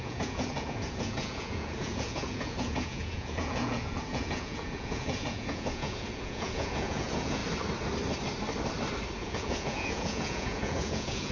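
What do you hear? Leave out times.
Passenger coaches of an Indian Railways express rolling past close by, their wheels clattering over the rail joints in a steady run of clicks.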